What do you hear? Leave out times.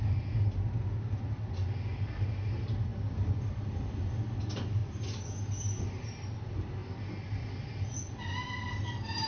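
Diesel railcar engine running with a steady low hum as the car rolls slowly through a station.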